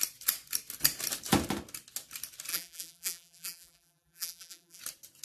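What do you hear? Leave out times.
Metal ice cream scoop scraping cookie dough from a steel mixing bowl, its spring-loaded release lever clicking as each ball is let go.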